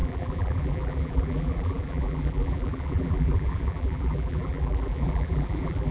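Outdoor city ambience: a steady low rumble of road traffic and trams, mixed with wind buffeting the microphone.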